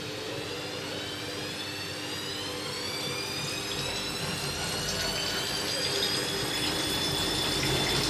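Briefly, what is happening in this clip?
Synix 7kg front-loading washing machine spinning up.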